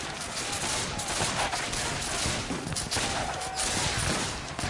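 Battle rifle fusillade: many overlapping shots crackling continuously without a pause.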